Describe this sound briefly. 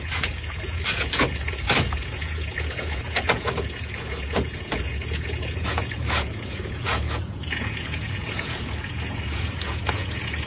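Thin split-bamboo strips clacking and knocking against a bamboo frame as they are handled and slotted in one by one: irregular sharp taps, sometimes several in quick succession, over a steady faint hiss.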